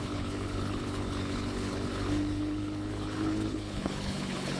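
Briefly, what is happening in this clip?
Trail motorcycle engine running while riding, its pitch rising and falling with the throttle.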